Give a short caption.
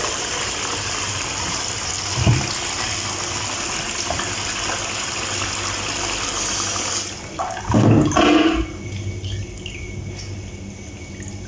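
Tap water running steadily into a stainless steel basin holding smoked fish.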